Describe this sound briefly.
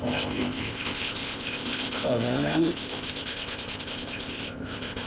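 Felt-tip marker scribbling rapidly back and forth on paper, filling in a solid black area.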